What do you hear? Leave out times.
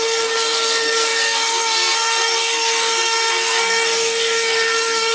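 Brush cutter running steadily at high speed while cutting overgrown grass: a constant high whine with overtones, holding an even pitch and level throughout.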